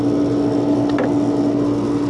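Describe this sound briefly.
A steady motor hum, with three sharp clicks and knocks from the pool heater's plastic top cover being lifted off and handled.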